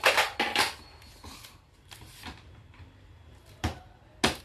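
Hard plastic parts of a kids' chair knocking and clicking as they are fitted together: a few knocks in the first second, then two more near the end.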